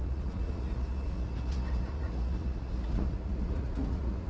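Shonan Monorail's rubber-tyred suspended car running along its track, heard from inside the cab: a steady low rumble with a few faint clicks.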